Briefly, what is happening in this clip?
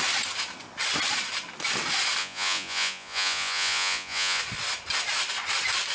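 Wet Orbeez water beads crunching and squishing under bare feet on a trampoline mat.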